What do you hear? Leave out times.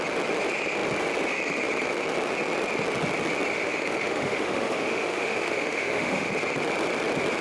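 Fireworks finale: launches and bursts so dense that they merge into one continuous din, with a steady high hiss over it.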